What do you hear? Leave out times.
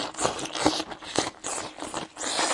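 Close-miked eating: crunchy bites into cooked bamboo shoots and steady chewing, with many short crisp clicks.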